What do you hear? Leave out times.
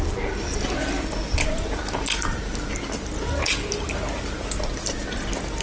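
Close-up wet chewing and lip-smacking of a person eating rice and curry by hand, with many short moist clicks.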